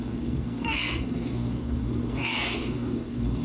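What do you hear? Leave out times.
Forceful breaths from a man doing barbell back squats.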